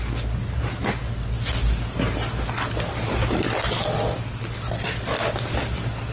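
Soft rustling and crinkling of bedding as a hand works under a pillow: a scatter of brief scratchy sounds, loudest about three seconds in, over a low steady hum.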